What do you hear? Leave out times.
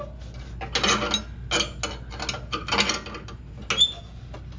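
Irregular metallic clicks and clinks as the deck-leveling adjustment rod and nut on a Simplicity Courier zero-turn mower's cutting deck are turned by hand to correct the side-to-side level. A brief ringing metal chink comes late on.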